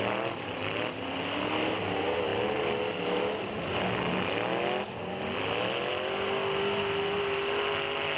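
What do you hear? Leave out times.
Several demolition derby cars' engines revving hard, their pitch rising and falling again and again as the cars accelerate and ram one another, with now and then the short crack of a crash.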